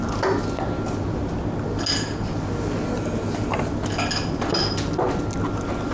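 Metal cutlery clinking and scraping against dishes while eating: scattered sharp clinks, the loudest about one and a half and four and a half seconds in, some with a brief high ring.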